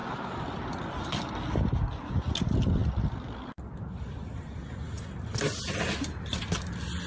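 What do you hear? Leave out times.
BMX bike ridden on concrete: tyres rolling, with the rattle of the chain and loose parts and a few sharp knocks from the bike landing on or striking a ledge, over steady outdoor street noise.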